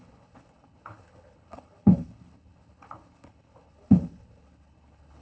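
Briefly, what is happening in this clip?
A motorcycle's spring-loaded steel side stand being swung up and down on its freshly oiled pivot, snapping against its stop.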